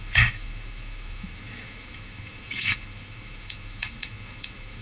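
Small mechanical parts clicking as they are handled. There is one sharp, loud click about a third of a second in, then a scatter of lighter clicks and ticks in the second half.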